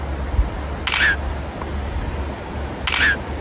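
Camera shutter clicks, three of them about two seconds apart, over a faint low hum.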